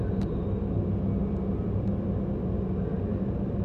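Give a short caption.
A steady low rumble and hum from an idling car and the car-wash machinery, heard from inside the car.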